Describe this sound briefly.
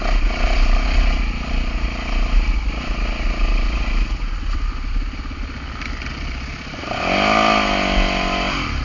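Yamaha WR-F enduro bike's single-cylinder four-stroke engine running while riding, with wind rumble on the microphone.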